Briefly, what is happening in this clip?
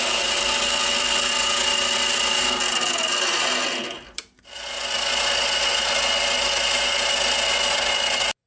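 Metal lathe running, turning a steel ring blank on an arbor against the cutting tool: a steady machine whine over a noisy hiss.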